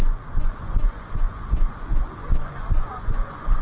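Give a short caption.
A runner's footfalls jolting a body-worn camera.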